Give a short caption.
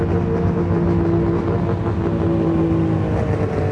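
Drag-race cars running at the starting line with short throttle blips.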